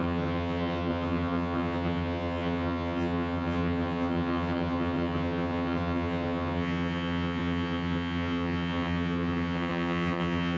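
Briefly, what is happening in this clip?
Flatbed tow truck's engine running steadily under load while its winch drags a car up the tilted bed.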